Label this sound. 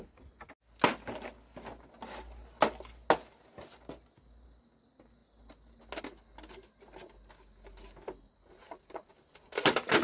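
impacts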